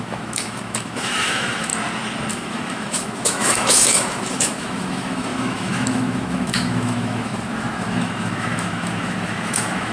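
Close-miked eating of fresh pineapple: wet mouth clicks and smacks while chewing, with a juicy bite into the slice about three and a half seconds in.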